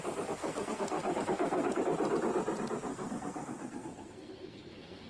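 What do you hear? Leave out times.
Aristo-Craft large-scale model passenger train (ALCO PA diesels with streamlined cars) rolling past on garden-railway track.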